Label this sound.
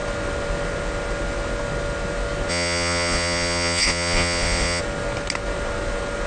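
computer mouse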